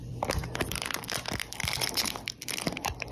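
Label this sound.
foil wrapper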